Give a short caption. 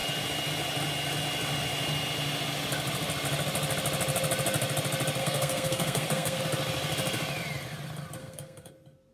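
Electric hand mixer whisking egg whites in a stainless steel bowl.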